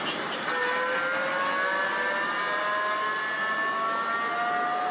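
Heavy lowbed truck hauling an excavator, its engine working under load over steady road noise. About a second in, a whine comes in and rises slowly in pitch.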